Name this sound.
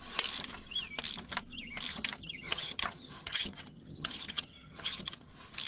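ratchet wrench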